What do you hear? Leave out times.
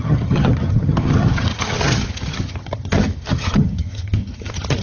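Powdery gym chalk crumbling and crunching as bare hands squeeze and crush broken chunks of reformed chalk block in a heap of chalk dust: an irregular run of soft crackles and crunches.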